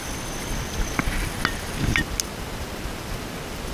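A few short, sharp clicks and taps, four in just over a second about halfway in, over a faint, quiet background. They are handling noise as the angler moves and takes up his spinning rod and reel.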